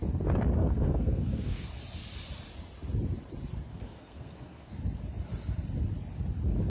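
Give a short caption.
Gusting wind buffeting the microphone over choppy lake waves breaking and splashing against a stepped concrete shoreline, rising and falling in loudness.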